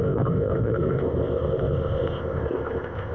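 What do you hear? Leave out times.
Underwater sound heard through a camera housing: a scuba diver's regulator breathing.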